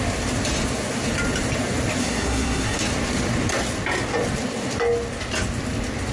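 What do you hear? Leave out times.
Food sizzling in a nonstick frying pan over a gas burner as a wooden spatula stirs and scrapes.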